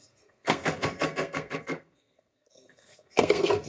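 Wooden spoon stirring rice in a pot in a quick run of scraping strokes, about seven a second, for just over a second. A second short burst of clatter comes near the end as the glass lid is handled on the pot.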